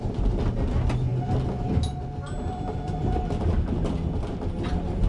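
Keifuku Electric Railroad (Randen) Kitano Line car running along the track, a steady low rumble with the wheels clicking over rail joints a few times. A thin steady whine sounds for about two seconds midway.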